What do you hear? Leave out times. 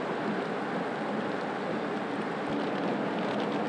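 Steady heavy rain falling on pavement and cars.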